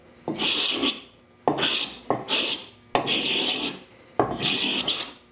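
Stanley No. 80 scraper plane's blade scraping across a rough-cut sipo (African mahogany) board in about five short strokes, roughly one a second, each starting sharply and trailing off, as it takes off the grimy, saw-marked surface.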